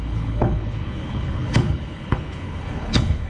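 Large butcher's knife chopping goat meat against a wooden log chopping block: about five sharp knocks, irregularly spaced, roughly one a second.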